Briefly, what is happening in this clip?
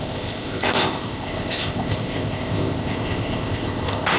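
Seasoned potatoes frying in a steel pan over a gas burner.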